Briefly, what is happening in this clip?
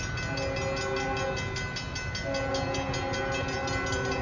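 A freight locomotive's Leslie air horn sounds a multi-note chord in three blasts.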